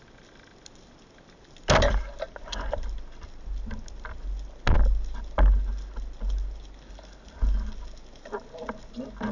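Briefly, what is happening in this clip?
Band-powered speargun fired underwater.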